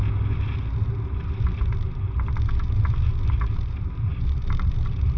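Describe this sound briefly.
A car driving on a town road, heard as a steady low rumble of road noise and wind on the microphone.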